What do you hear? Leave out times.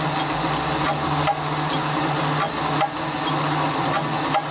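A Tsugami SX20-C Swiss-type CNC lathe running with a steady whine.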